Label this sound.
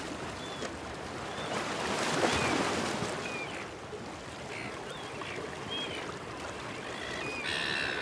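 waves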